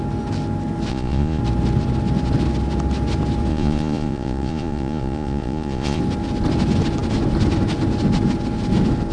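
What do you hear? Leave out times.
Double-decker bus driving along a street, heard from inside on the upper deck: a steady low rumble with a faint constant whine.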